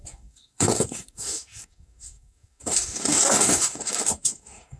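Old, rotted wooden sill beam being worked loose and shifted on a concrete step: a sharp knock about a second in, then about a second and a half of rough scraping and clattering of wood.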